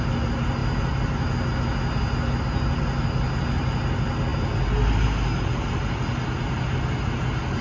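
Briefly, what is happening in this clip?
A roll-off garbage truck's engine running steadily at a constant speed, a low even hum with a steady tone.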